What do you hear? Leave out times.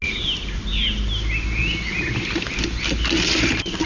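Outdoor bank ambience.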